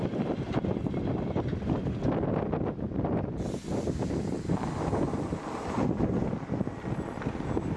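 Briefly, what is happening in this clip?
Vintage passenger carriages of a steam-hauled museum train rolling past at close range: a steady rumble of wheels on the rails with frequent small clicks. Wind is audible on the microphone.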